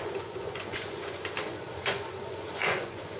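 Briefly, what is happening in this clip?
Light, scattered clicks and knocks of hands handling a laptop and its surroundings on a table.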